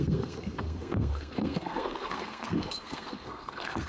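Kayak paddle strokes dipping and splashing in river water, a string of irregular splashes and knocks, the loudest about a second in.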